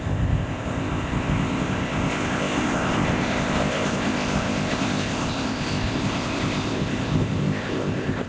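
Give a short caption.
BLS Re 4/4 electric locomotive and its GoldenPass Panoramic coaches rolling slowly past, the wheels squealing and clattering over the curved track and points.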